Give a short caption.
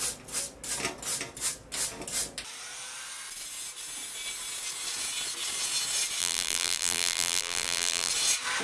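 A hand wire brush scrubs a fresh weld on a thin aluminium tube in quick, even strokes.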